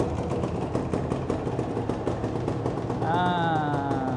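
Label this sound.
motorcycle engine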